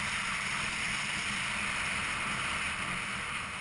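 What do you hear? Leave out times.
Wind rushing over the microphone of a camera on a moving motorcycle, with the engine running underneath.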